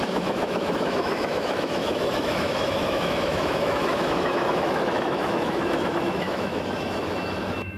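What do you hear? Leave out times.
VIA Rail LRC passenger coaches rolling steadily past at a level crossing, with a continuous rumble and wheel clatter on the rails.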